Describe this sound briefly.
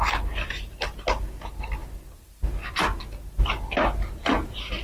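A small cardboard product box being handled and opened by hand: irregular light clicks, scrapes and rustles of the cardboard flaps and insert.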